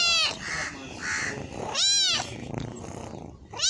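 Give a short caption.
Kitten meowing.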